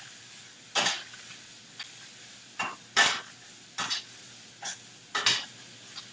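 Chicken pieces sizzling in a hot pan as they are stirred and turned, with repeated sharp scrapes and clinks of the utensil against the pan.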